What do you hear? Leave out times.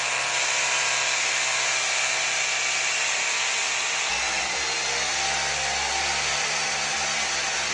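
Corded hammer drill running continuously as it bores into a wall.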